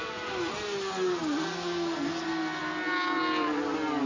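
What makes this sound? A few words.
racing sidecar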